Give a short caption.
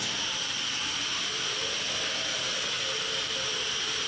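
Vacuum generator of a box-gripping vacuum lifter running while it holds a box: a loud, steady hiss with a high whine.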